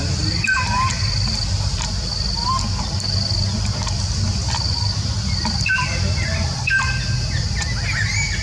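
Short, high animal calls, in two quick pairs about a second apart and a wavering call near the end, over a high, evenly pulsing chirp and a low rumble.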